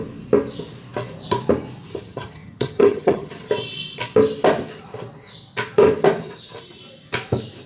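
Wooden rolling pin rolling back and forth and knocking on a wooden board as puri dough is rolled out: a run of quick, irregular wooden knocks, about three a second.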